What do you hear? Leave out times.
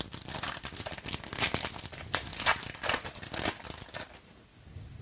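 Baseball card pack wrapper torn open by hand.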